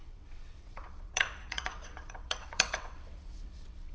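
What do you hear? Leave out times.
Metal spoon clinking and scraping against a small ceramic bowl as soft ice cream is scooped out: a run of irregular sharp clinks.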